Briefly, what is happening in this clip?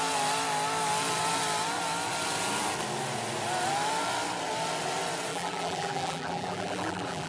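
Several demolition derby cars' engines revving at once, their pitch rising and falling as the drivers throttle up and back off, over a steady noisy din.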